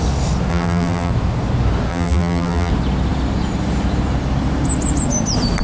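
A single sharp click of a putter striking a golf ball just before the end. Before it, a bird sings a short run of high, falling chirps over a steady low outdoor rumble.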